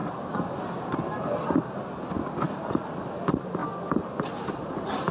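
Steady footsteps thudding about one and a half to two times a second as someone walks with the camera, over the general chatter and hubbub of a crowded street market. A short hiss comes twice near the end.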